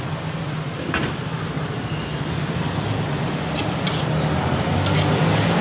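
A metal spatula stirs a stir-fry in a wok and knocks against the pan, with a sharp clink about a second in and lighter clicks later, over a steady rushing background noise.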